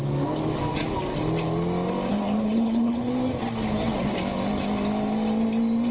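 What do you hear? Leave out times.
Rally Corsa 1600's four-cylinder engine heard from inside the cabin under hard driving.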